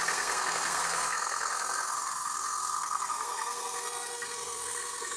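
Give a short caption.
Toyota 3S-FE inline-four idling cold, with a knock coming through its running. It is a knock from a worn 21-year-old engine that needs repair.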